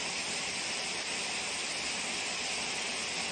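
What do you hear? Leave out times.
Heavy rain falling steadily, splashing onto puddled ground and plastic planting baskets.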